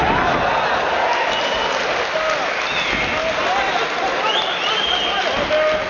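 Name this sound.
crowd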